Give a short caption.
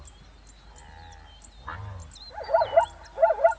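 An animal calling: a few soft low calls.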